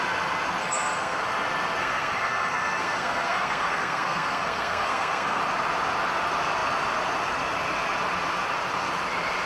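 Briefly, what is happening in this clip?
Go-kart on a concrete indoor track, heard from on board: a steady rush of running noise with a faint whine from the electric motor that slides up and down.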